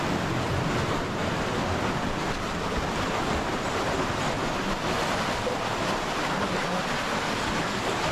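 Loud, steady rush of a fast-flowing river, an even wash of water noise.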